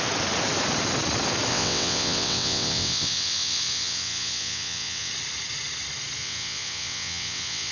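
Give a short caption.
A loud, steady hiss of a pressurised jet.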